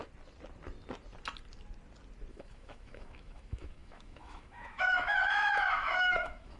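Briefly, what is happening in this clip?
Crunching and chewing of deep-fried chicken feet, eaten bones and all close to the microphone, with many sharp crunches.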